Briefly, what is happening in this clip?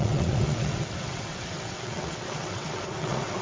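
Steady heavy rain with thunder.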